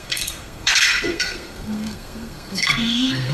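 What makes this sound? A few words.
cutlery and dishes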